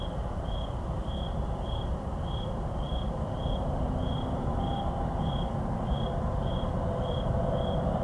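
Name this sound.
cricket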